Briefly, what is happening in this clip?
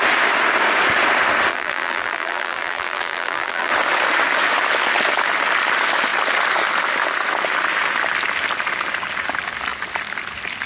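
Eggshells sizzling in hot oil in a large wok.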